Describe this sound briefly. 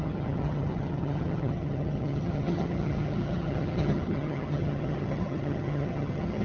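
Toei Shinjuku Line train running, heard from inside the passenger car: a steady low rumble of wheels and running gear.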